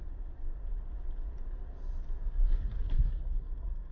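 Car driving along a paved road, heard from inside the cabin: a steady low rumble of road and engine noise.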